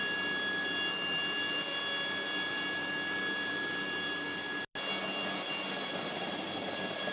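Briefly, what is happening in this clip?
HAL Chetak (Alouette III) helicopter's turboshaft engine running with a loud, steady high whine and the main rotor turning.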